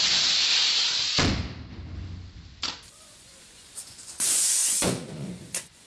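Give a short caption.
Diwali firecracker rocket fired from a cardboard model plane.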